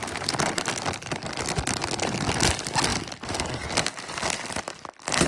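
Clear plastic bank bag crinkling and rustling as hands grip it and pull it open, a dense run of crackles.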